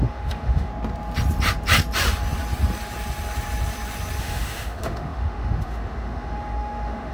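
Cordless drill-driver backing rusted steel screws out of an overhead wooden board, in a few short bursts and then a longer run that stops about four and a half seconds in.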